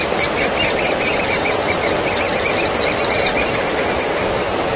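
Great spotted woodpecker nestlings begging from the nest hole: an unbroken run of short, high chirps, several a second, over a steady low background noise.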